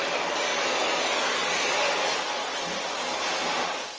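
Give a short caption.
Donmet 132A micro gas welding torch flame hissing steadily while welding a steel pipe.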